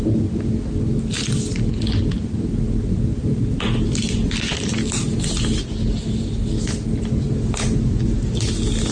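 Glossy slime being stirred and pressed with the plastic tip of a piping bag in a glass bowl, giving faint short sticky crackles and clicks in scattered clusters.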